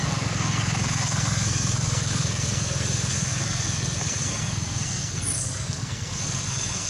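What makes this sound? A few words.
vehicle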